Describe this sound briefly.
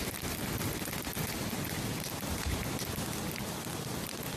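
Wood campfire crackling and popping steadily, many small sharp snaps over a soft hiss.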